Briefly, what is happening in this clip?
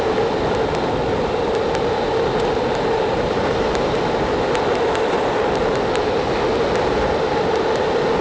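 Skateboard wheels rolling fast down an asphalt hill, with wind rushing over the microphone: a loud, steady roar that holds even throughout.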